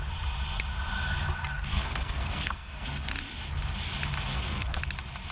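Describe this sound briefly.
Rushing wind buffeting an action camera's microphone as the jumper falls from the tower on a rope.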